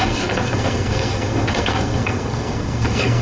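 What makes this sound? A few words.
food processor bowl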